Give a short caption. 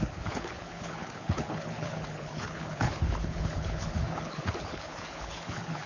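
Footsteps of a walker at a steady pace on a dry grass-and-dirt track, over a faint steady low hum.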